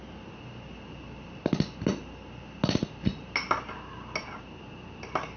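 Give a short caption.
A metal teaspoon clinks against a ceramic tea cup as the tea is stirred, with a few light knocks and clicks from handling a squeeze bottle of honey. The sounds are scattered short clinks.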